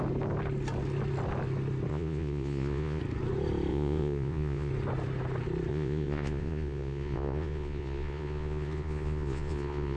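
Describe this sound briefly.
Dirt bike engine running as the bike rides a rough dirt trail, its pitch stepping up and down with throttle and gear changes, with scattered knocks and clatter from the ground.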